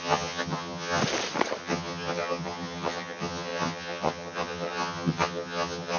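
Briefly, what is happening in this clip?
Footfalls of people running on a trail: a continuous run of quick, irregular strides with scuffing, and the odd louder strike.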